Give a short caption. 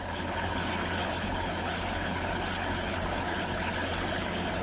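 A vehicle engine running steadily at constant speed, a low, even drone with no revving.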